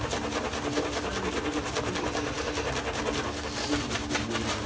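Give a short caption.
Shaving brush working lather onto the face: quick, rhythmic scrubbing strokes of wet, lathered bristles on skin.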